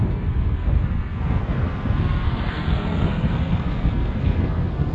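Wind buffeting the microphone of a bicycle rider's action camera while riding at speed: a steady low rumble with hiss, swelling briefly in the higher hiss about halfway through.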